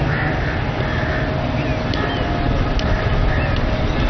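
Open-air ambience with a steady low rumble, birds calling in short chirps and a warbling call, and a few sharp knocks, two of them about three and almost three seconds in.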